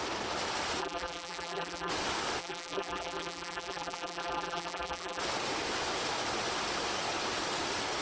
Soundscapes > Nature
Gulpha Campround Gorge Creek Closer
Nighttime ambiance recorded in the Gulpha Gorge Campground, Hot Springs National Park, AR, USA. Flowing Water can be heard. Close perspective. An Olympus LS-11 linear PCM recorder was used to record this 16-bit field audio recording.
babbling, brook, campground, creek, exterior, flowing, outdoors, stream, water